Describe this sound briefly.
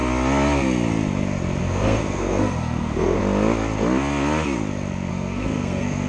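Dirt bike engine being ridden hard, revving up and down over and over as the throttle is worked.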